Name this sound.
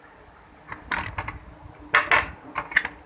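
wire connector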